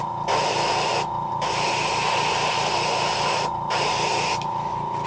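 Airbrush spraying paint through a stencil onto a fishing lure blank, laying on a coat in hissing passes broken by four short pauses where the trigger is let off. A steady hum with a fast low pulsing runs underneath, and the spray and hum cut off together near the end.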